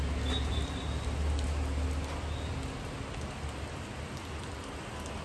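Light rain falling steadily as an even hiss, with a low hum that fades away about one and a half seconds in.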